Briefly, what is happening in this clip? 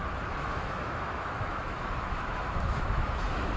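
Wind buffeting the microphone over a steady wash of choppy waves on Lake Michigan.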